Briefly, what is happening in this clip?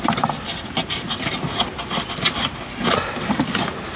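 Hands working corrugated cardboard and small trap parts.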